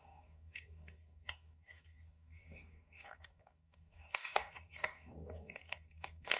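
Small plastic clicks and ticks from a headlight's LED controller circuit board and its plastic light housing being handled and worked loose, a quicker flurry of sharper clicks in the second half, over a faint steady low hum.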